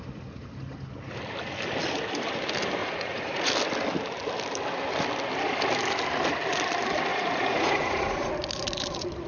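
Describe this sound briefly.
Vanquish VS4-10 Phoenix RC rock crawler working its way over sandstone rocks, with a river running in the background.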